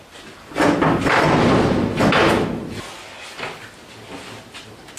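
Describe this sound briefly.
Angle grinder working on steel.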